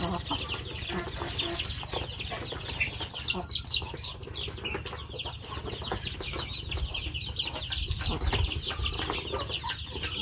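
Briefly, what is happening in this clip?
A flock of ducklings peeping continuously in a dense, high-pitched chatter while they feed.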